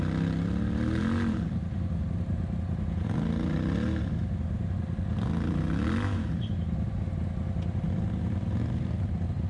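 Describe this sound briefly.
Side-by-side UTV engines running, with repeated short revs that rise and fall in pitch, the throttle blips of crawling over rock ledges.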